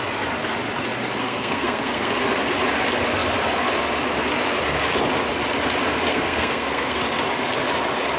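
Model freight train rolling past on the layout's track: wagon wheels rattling and clicking over the rails in a steady run that grows louder, with one sharper clack about five seconds in. It cuts off suddenly at the end.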